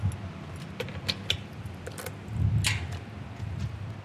Toulouse, Croix-Daurade district
Walking around with my recorder
24 October 2010, ~17:00